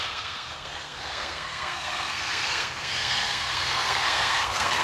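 Electric RC trucks running on a dirt track: the whine of their motors and their tyres on loose dirt, swelling and easing as they accelerate and back off.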